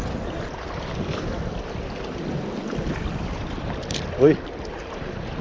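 Steady wind noise buffeting the microphone on an open seashore, with a sharp click and a short vocal exclamation about three-quarters of the way through.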